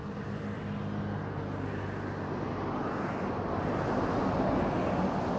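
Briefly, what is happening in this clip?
Twin turbofan engines of a Pilatus PC-24 jet at takeoff power.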